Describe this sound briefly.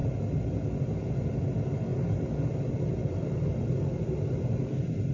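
Gas burner of a home-made foundry furnace firing at full blast, a steady low roar, while a crucible of copper melts inside. A few faint ticks are heard over it.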